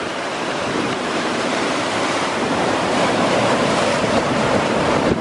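Sea surf breaking and washing against shore rocks: a steady hiss of foaming water that swells to its loudest about three and a half seconds in.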